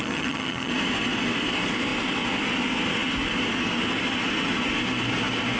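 Steady, even whooshing noise with a low hum and no change in level, like a fan or a baby's sound machine running in a bedroom.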